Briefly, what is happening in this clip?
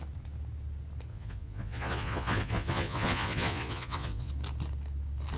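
Thin polyethylene (LDPE) plastic bag crinkling as it is handled, in bursts.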